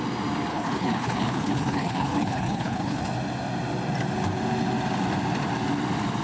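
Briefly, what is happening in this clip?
Takeuchi TL12V2 compact track loader's diesel engine running steadily under work, its pitch rising and falling again and again as the machine drives, turns and works its bucket.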